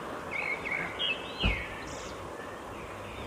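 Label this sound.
bird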